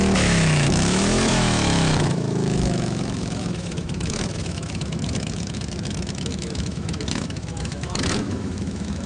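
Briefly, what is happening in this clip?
Motorcycle engines running.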